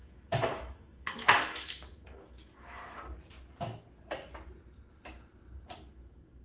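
Handling clatter: several sharp knocks and rattles of a tripod stand and the light's LED-strip arms being lifted and bumped, the loudest about one and a half seconds in.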